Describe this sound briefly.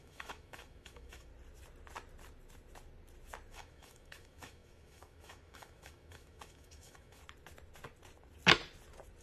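A deck of tarot cards being shuffled by hand: a soft, steady run of quick card flicks and slides.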